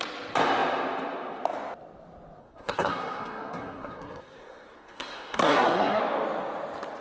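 Skateboards snapping and landing with sharp clacks on a smooth concrete floor, each followed by the wheels rolling away and fading. The loudest clack and roll come about five and a half seconds in.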